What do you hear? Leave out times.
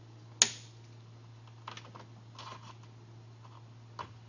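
Sharp clicks and light taps from hands working speaker wire and plastic fittings in a truck's door frame.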